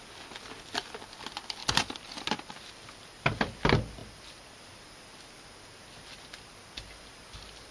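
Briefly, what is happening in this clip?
Handling noises of plastic cling film being laid and pressed onto a cutting board: scattered light taps and crinkles, with a few knocks.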